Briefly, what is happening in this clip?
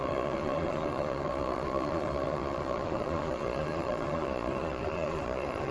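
Cabin noise of an MTR M-train electric multiple unit running between stations, heard inside the car beside the gangway: a steady rumble of wheels on rail with a steady tone over it.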